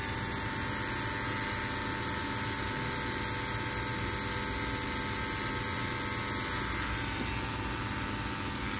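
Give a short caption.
Rotary tattoo machine running steadily with a constant electric hum as the needle works ink into the skin.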